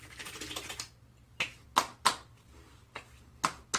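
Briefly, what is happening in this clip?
Hands slapping aftershave onto a freshly shaved face and clapping it between the palms.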